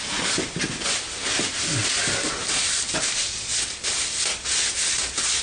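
Blue shop paper towel being pulled, rustled and crumpled by hand: a run of dry crinkles and crackles, with a louder crackle about half a second in.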